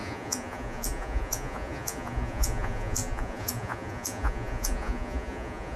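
Newborn baby sucking on a pacifier, making soft, regular clicks about twice a second.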